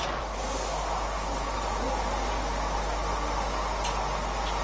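Stir-frying in woks over gas burners: a steady roar of the burners and the frying food, with a few sharp clinks of a metal ladle and spatula against the woks.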